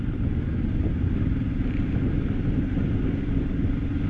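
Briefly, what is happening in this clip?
Kawasaki KLE 500's parallel-twin engine running at a steady, near-constant pitch while the motorcycle rides over a loose gravel trail, heard from on the bike over a dense rumble of wind and tyre noise.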